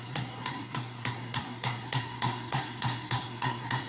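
Hammer tapping a brass punch in quick, even, gentle blows, about three to four a second, each with a short metallic ring, driving the crankshaft oil seal into the first reduction gear case.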